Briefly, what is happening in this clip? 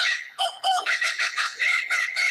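Laughing kookaburra calling loudly.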